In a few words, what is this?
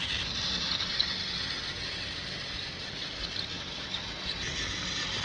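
toy train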